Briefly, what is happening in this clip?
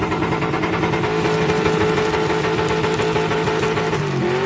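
A car engine held at high revs during a burnout, its rear tyre spinning against the pavement.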